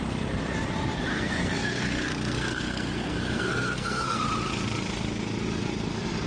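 Go-kart engines running as several karts race past on the track. Under a steady low rumble, one kart's high engine whine slides slowly down in pitch over a few seconds.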